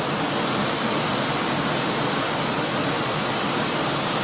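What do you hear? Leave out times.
Siklawa waterfall, water pouring down a series of rock steps in a steady, even rush that does not change.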